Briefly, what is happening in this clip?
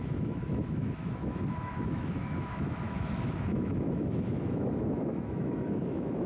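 Jet engines of an ANA Boeing 777 on the runway: a loud, steady jet rumble with a faint whine over it, mixed with gusts of wind buffeting the microphone.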